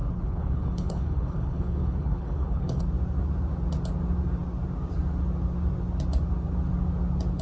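Computer mouse clicking: short sharp clicks in pairs, about every one to two seconds, over a steady low hum.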